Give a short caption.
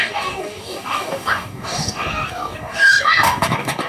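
Young children's high-pitched voices, calling out and squealing as they play, overlapping in short bursts.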